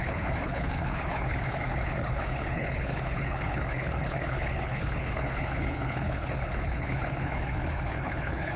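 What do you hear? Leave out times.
Heavy farm-tractor diesel engine running steadily at constant speed, a continuous low drone.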